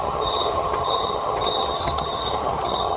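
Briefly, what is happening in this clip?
Tropical forest insects calling.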